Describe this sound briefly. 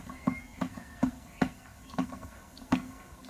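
Low-temperature-difference Stirling engine running on ice.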